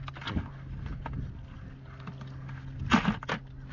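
Metal crab tongs clicking and scraping among live blue crabs in a bucket, with a louder scrape about three seconds in, over a steady low hum.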